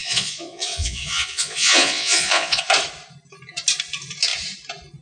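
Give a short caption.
Scattered light clicks, taps and scrapes of a micro ATX motherboard being shifted and pressed into place against a PC case's metal motherboard tray and rear I/O plate.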